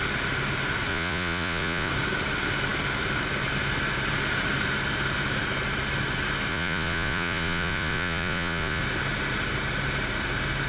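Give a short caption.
Helicopter in steady cruise heard from inside the cabin: the engine and rotor make a constant noise with a steady whine on top and a low, regular pulsing underneath.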